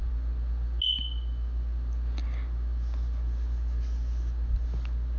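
A spoon tapping the mixing bowl: one sharp clink about half a second in that rings briefly at a high pitch and fades. A low steady hum runs underneath, with a few faint handling clicks.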